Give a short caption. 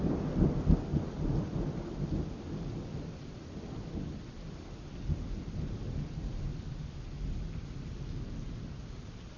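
Thunderstorm: steady rain with rolling thunder.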